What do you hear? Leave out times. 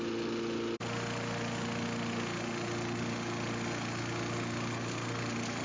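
Single-cylinder Briggs & Stratton 3.5-horsepower flathead engine on a push lawn mower running steadily under load as the mower is pushed across grass.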